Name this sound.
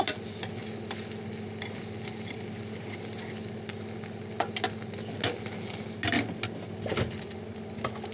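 frying eggs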